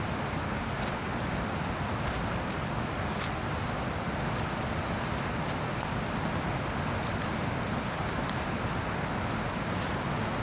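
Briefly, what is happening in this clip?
Steady rushing background noise, with faint, irregular clicks and scrapes from a knife shaving thin curls off a wooden feather stick.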